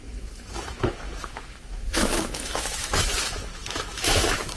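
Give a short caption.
Footsteps crunching on loose rubble and dry debris: a few faint crunches.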